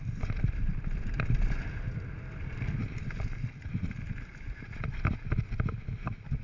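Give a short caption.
Mountain bike riding fast down a dirt trail: wind buffeting the microphone and tyres rolling over the ground, with frequent short knocks and rattles from the bike over bumps, and a steady high buzz underneath.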